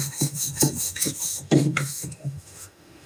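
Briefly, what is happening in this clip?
Wooden rolling pin rolling out dough on a round marble board: rubbing and scraping with a few sharp, irregular knocks.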